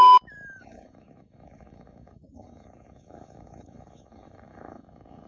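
A loud, steady television test-pattern beep for about a second, cutting off suddenly, followed by a cat purring softly.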